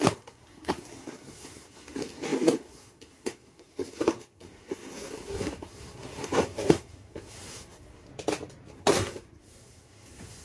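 Long cardboard carton being cut open with a box cutter and its flap pulled back: irregular rustling and scraping of cardboard with sharp knocks.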